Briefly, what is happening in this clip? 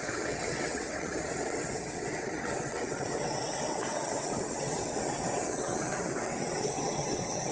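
Bernzomatic propane torch flame burning steadily with an even rushing hiss, heating an aluminum pipe joint so that an Alumaloy rod melts onto it.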